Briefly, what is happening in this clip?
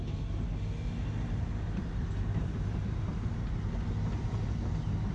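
Sany SY215C crawler excavator's diesel engine running steadily, with repeated sharp metallic clanks and knocks from the bucket and its linkage as it scrapes and trims the dirt slope.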